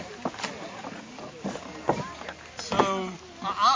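Lake water splashing and sloshing around people wading waist-deep, with short scattered voices and a louder voice just before the end.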